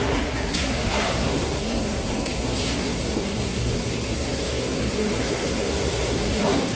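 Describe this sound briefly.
Steady low rumble of a construction site with scattered knocks and rustling as a heavy welding fire blanket is pulled and tucked around a steel beam on scaffolding.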